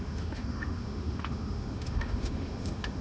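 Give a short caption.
Short irregular clicks of a small knife cutting small onions against a steel plate.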